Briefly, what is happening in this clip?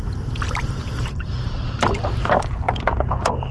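Scattered clicks, knocks and scrapes of fishing gear being handled on a plastic kayak deck while a bluefish is unhooked in a rubber landing net, over a steady low rumble.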